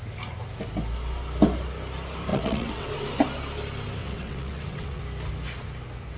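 Three sharp knocks, the loudest about one and a half seconds in, the others close after it, over a low steady rumble.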